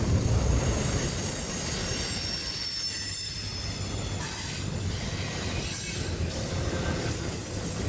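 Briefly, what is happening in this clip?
Freight train cars rolling past with a steady low rumble, and high-pitched wheel squeal that comes and goes throughout.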